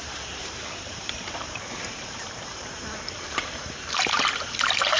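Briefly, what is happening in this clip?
Shallow stream trickling, broken by repeated short splashes of water in clusters, the last of them as raw chicken pieces are rinsed in the stream.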